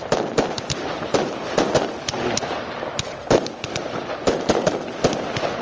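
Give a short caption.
Fireworks going off in a continuous rapid barrage.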